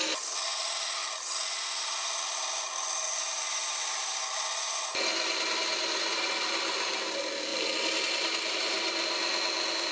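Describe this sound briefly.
Belt grinder running with a curved steel blade, forged from a ball bearing, pressed against the abrasive belt: a steady, high-pitched grinding of steel on the belt. The pitch and tone shift abruptly several times.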